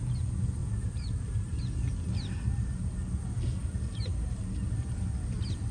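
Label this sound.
birds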